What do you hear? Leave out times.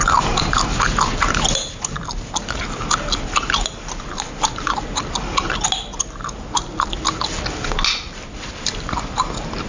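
Bubblegum chewed and cracked close to the microphone, giving irregular sharp snapping pops, over the scratchy rubbing of a cotton pad scrubbing along the scalp and through the hair.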